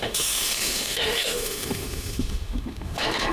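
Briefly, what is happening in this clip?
Steak sizzling on a charcoal kettle grill, with a few sharp clacks of metal tongs against the grate.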